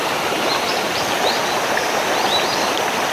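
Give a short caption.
Steady rushing of a shallow river flowing around the wading angler, with a few faint high chirps scattered through it.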